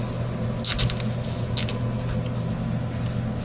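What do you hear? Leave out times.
Small sharp clicks and light rattles of parts and connectors being handled inside the laser machine.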